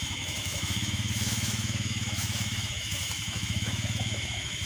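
A steady night chorus of insects and frogs: high continuous trilling with a low, rapidly pulsing drone underneath.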